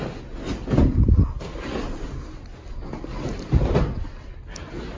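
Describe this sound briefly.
Deflated Beautyrest air mattress being unfolded and flapped out flat: crinkly rustling of the mattress material with several dull thumps.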